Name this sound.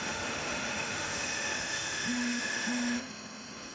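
machine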